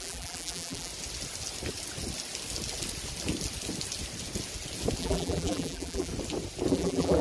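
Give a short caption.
Rain falling steadily on wet asphalt pavement, an even hiss of drops.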